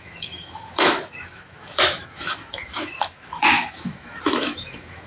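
Close-miked eating sounds: wet chewing and lip smacks of someone eating rice and chicken curry, in a run of short, sharp smacks, the loudest about one, two and three and a half seconds in.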